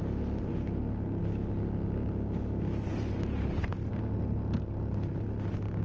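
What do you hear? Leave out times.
Audi A4 B5 1.9 TDI four-cylinder turbodiesel idling at about 1000 rpm just after a cold start at −14 °C, heard from inside the cabin.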